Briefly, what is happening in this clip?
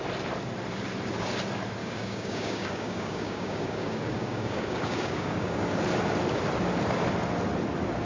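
Motorboat engine hum over wind buffeting the microphone and water washing.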